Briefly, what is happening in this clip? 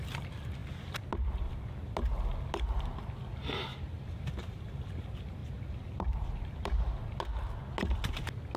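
A Prandi axe chopping small firewood into kindling on a log.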